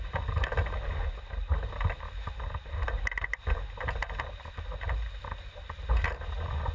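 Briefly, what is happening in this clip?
Wind buffeting the microphone of a camera mounted on a Javelin sailing dinghy, over the steady rush and hiss of water and spray along the hull as it sails fast downwind. There are a few sharp knocks scattered through.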